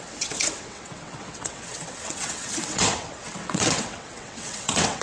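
A latex toy pig being dragged across a hardwood floor by a ferret, making scattered scrapes and knocks. The loudest come about three seconds in and again just before four seconds, with a few more near the end.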